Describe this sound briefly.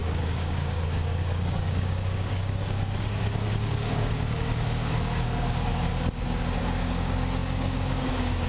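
Tuk-tuk (auto rickshaw) engine running while riding, heard from the passenger seat, its pitch stepping up and down several times with changes of speed and gear.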